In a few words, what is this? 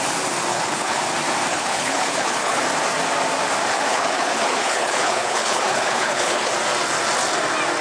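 race car engines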